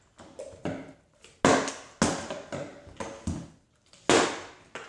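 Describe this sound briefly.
Small plastic water bottles flipped and landing on a hardwood floor.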